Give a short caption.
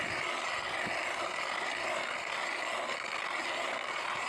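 Nils U.S.A. hand ice auger cranked by hand.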